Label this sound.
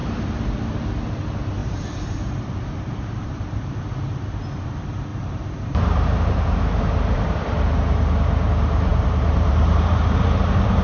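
train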